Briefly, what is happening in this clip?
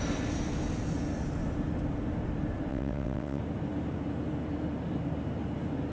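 Steady roar of a Boeing 737 airliner in cruise, heard from inside the passenger cabin, with a low hum beneath the rushing noise.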